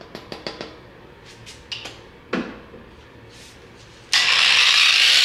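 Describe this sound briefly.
Scattered small taps and clicks as a bottle of polish is dabbed along a painted bike frame tube.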